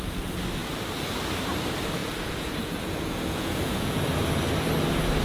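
Military riverine patrol boat running at speed: a steady engine drone mixed with rushing wake water and wind.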